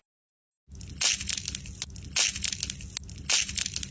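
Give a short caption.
Hands kneading, stretching and squeezing slime, with rapid runs of crackling pops and clicks. The runs come in several short clips, with brief silences between them.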